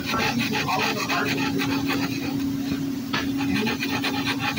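Red Sharpie marker nib scratching across paper in quick short strokes, several a second, as an area is filled in with colour, over a steady low hum.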